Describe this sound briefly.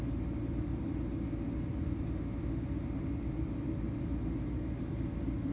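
Steady rumble of engine and airflow noise inside a passenger aircraft cabin in flight, with a faint steady hum above it.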